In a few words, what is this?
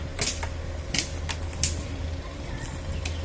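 engine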